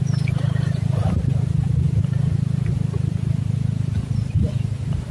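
A steady low rumble with a fast flutter, with a few faint knocks and rustles over it.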